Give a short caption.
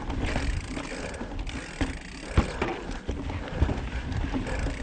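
Mountain bike being ridden over rocky singletrack: tyres rolling over rock and dirt, with many sharp knocks and rattles from the bike over bumps, under a steady rumble of wind on the microphone.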